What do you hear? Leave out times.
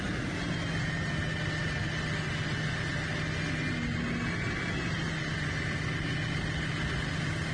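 A vehicle engine idling steadily.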